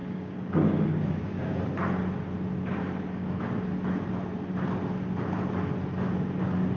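A table tennis rally: the celluloid ball clicks sharply off the bats and the table, about three times a second, after a single louder thud about half a second in. A steady low hum runs underneath.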